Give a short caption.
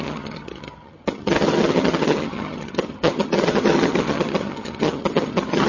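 Aerial fireworks bursting overhead: a dense, rapid crackle of many sharp reports that comes in waves, easing off briefly a few times before building again.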